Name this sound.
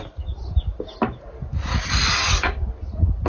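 hand plane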